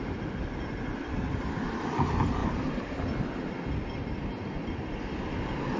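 Street traffic: a steady rumble of passing vehicles. Near the end, a car engine grows louder as a taxi passes close by.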